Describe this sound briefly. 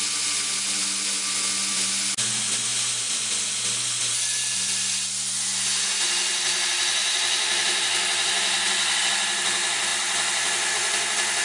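Hand-adjustment clicks and knocks on a homemade belt sander built from a 1 hp bench grinder.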